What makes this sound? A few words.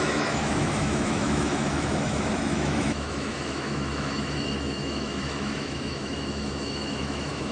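aircraft engine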